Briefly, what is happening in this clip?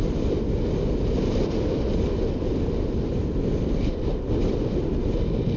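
Steady, loud wind rush buffeting the microphone at speed on a fast downhill ride, with a faint steady whine above it.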